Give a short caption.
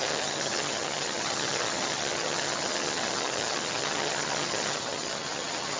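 Heavy rain falling: a dense, steady hiss of countless drops, easing very slightly now and then.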